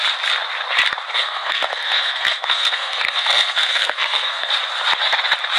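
Loud crackling static: a steady hiss with no low end, full of crackles and pops.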